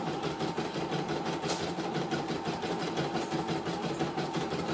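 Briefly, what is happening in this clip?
CNY E900 computerized embroidery machine stitching a design: the needle runs in a fast, even rhythm while the embroidery unit moves the hooped fabric, the machine working smoothly.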